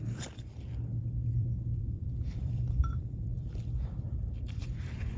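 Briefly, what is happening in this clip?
Scattered clicks and rustles of a worn driveshaft center support and its bearing being handled.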